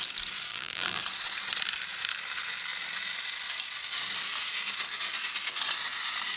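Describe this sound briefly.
Motorised Thomas and Percy toy engines running on plastic track, their small electric motors and gears whirring steadily, with frequent clicks and rattles.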